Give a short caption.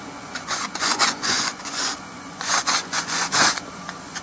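A stick of white chalk scraping across textured canvas in quick irregular strokes as an outline is sketched.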